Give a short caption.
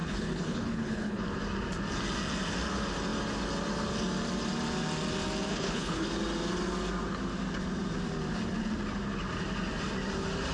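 Race car engine heard from inside its cockpit, running loud, with the revs rising and falling gently and repeatedly as the car laps.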